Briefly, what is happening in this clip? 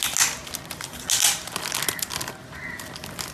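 Plastic packaging, bubble wrap and a thin plastic bag, crinkling and rustling as it is handled and pulled open.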